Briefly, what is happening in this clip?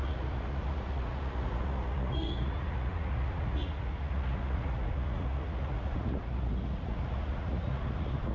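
Steady road and traffic noise from driving in city traffic, with vehicle horns giving short toots several times.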